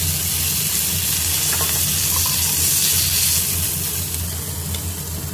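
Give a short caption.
Chicken drumsticks sizzling on a ridged cast-iron grill pan, a steady frying hiss as the pieces are turned. A steady low hum runs underneath.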